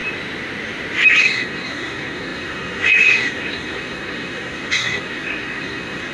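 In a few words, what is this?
bird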